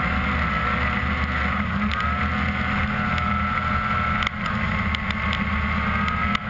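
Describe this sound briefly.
Ski-Doo MX Z 500SS snowmobile's two-stroke twin engine running hard along a trail.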